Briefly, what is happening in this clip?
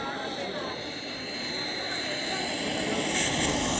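Radio-control model jet's small gas turbine engine whining and rushing as the jet makes low passes.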